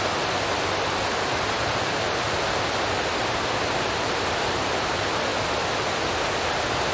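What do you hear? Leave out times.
Steady, unchanging rushing hiss of noise, even across low and high pitches, with no tones, knocks or speech.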